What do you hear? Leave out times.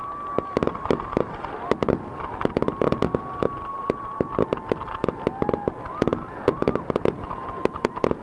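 Fireworks finale.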